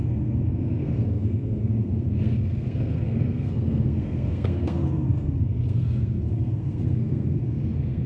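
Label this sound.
motorcycle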